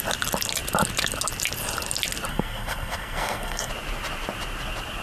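Small dog chewing and crunching a dog chew, with quick wet clicks of teeth. The chewing stops about two seconds in, once the chew is finished.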